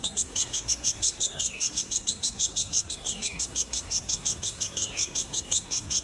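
Bonin white-eye calling loudly to mark its territory: a falling whistle repeated about every second and a half, over fast, high, even chirping.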